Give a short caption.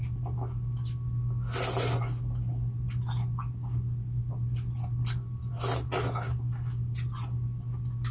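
Biting and chewing watermelon slices close to the microphone: wet, crisp crunches, with about five louder bites spread through and many small chewing clicks between them.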